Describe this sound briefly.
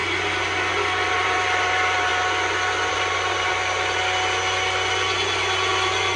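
Electric drive of a Saxdor 320 GTO's fold-down side panel running as the side lowers.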